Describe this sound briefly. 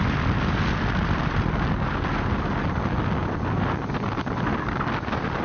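Rough sea waves breaking and washing over rocks in a continuous surging rush, with strong wind buffeting the microphone in a heavy low rumble.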